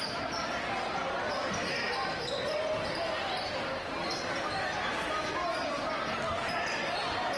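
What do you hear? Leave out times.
Basketball game in a large gym: a ball bouncing on the hardwood court under the constant chatter and calls of a crowd of spectators, echoing in the hall.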